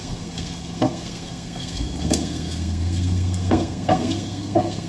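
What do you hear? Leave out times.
A spoon stirring lentils and vegetables in a cooking pot, with irregular clinks of the spoon against the pot, some of them ringing briefly.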